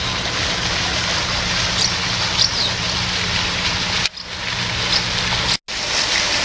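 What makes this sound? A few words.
outdoor ambience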